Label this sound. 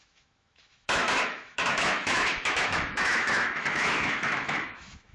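firecrackers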